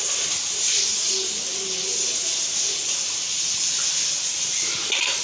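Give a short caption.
Hands rubbing wet masala paste onto raw seer fish steaks on a steel plate: soft squelching and smearing over a steady hiss.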